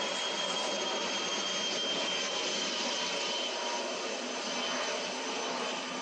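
An airplane flying overhead, its engine noise a steady drone that slowly fades as it passes.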